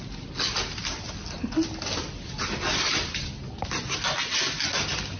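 Clear plastic tape crinkling and rustling in repeated swells as it is tugged and twisted, with a single sharp knock about three and a half seconds in.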